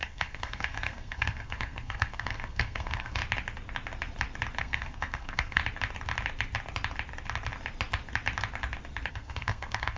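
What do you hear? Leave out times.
Fast, continuous typing on an Aula Hi75 full-aluminium mechanical keyboard fitted with TTC Superman linear switches and Cherry-profile keycaps: a dense run of keystrokes.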